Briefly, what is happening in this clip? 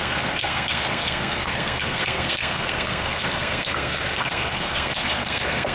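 Light rain falling and dripping, many small irregular drop ticks over a soft steady hiss.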